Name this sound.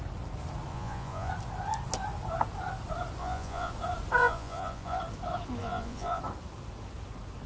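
chicken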